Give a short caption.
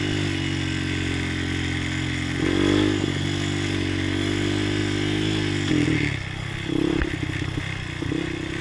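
Honda TRX250EX sport ATV's single-cylinder four-stroke engine running at low trail speed, its pitch rising and falling with the throttle several times. A few sharp clunks from the quad jolting over bumps.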